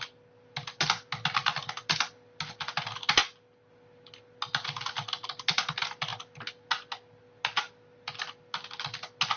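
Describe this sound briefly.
Typing on a computer keyboard in quick runs of key clicks.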